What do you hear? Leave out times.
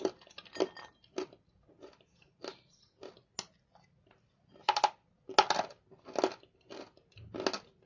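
A person chewing hard chunks of edible clay.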